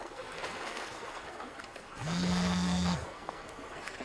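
A mobile phone buzzes once for about a second on a wooden side table, a steady low buzz that starts and stops cleanly: an incoming call. Underneath is a faint steady wash of lake water.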